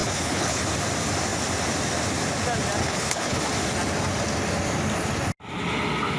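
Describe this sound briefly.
Kobelco excavator diesel engine running under load as a Kobelco 380 crawls off a trailer on its steel tracks.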